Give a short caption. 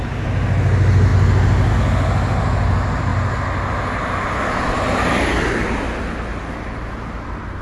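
Cars passing on the road alongside.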